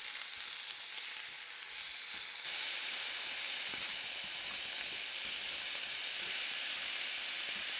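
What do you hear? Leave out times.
Food sizzling as it fries in a pan.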